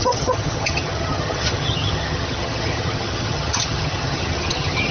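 A hen gives a short low murmur at the start, then a few faint, sharp, widely spaced clicks and clinks come from a glass jar and a syringe being handled. A faint low hum comes in about halfway through.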